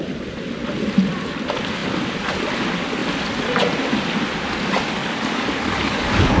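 Swimming-pool water splashing and sloshing close by, churned by a person sitting on the pool edge with limbs in the water.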